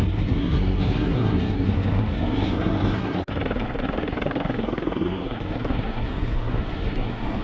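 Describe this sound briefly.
Sikorsky CH-53E Super Stallion heavy-lift helicopter flying low and passing by, with its rotor beat and turbine engines sounding steadily throughout.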